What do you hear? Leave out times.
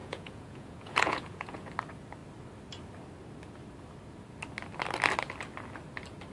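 A Starburst Minis share-size plastic candy bag crinkling in the hands as it is handled, in three short bursts.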